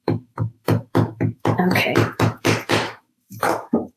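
Ink pad repeatedly tapped onto a clear stamp on an acrylic block to ink it, a quick run of short knocks about four a second.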